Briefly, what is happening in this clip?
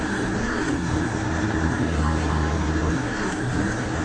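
Backhoe loader's diesel engine running steadily, revving up several times as the front loader bucket is raised, with a few sharp knocks.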